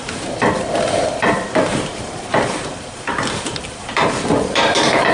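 Irregular metal clinks and knocks, about nine in all, as a home-built steel front spindle and its tack-welded steering arm and tie rod are swung by hand, the steel parts knocking together at the joints.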